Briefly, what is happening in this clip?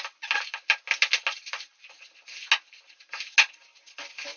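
Metal spoon stirring and scraping thick curd-cheese dough in a plastic bowl: a quick run of clicks and scrapes, sparser taps.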